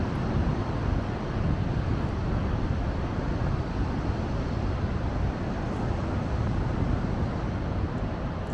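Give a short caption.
Wind buffeting the microphone: a steady low rumbling noise with no engine note or distinct events.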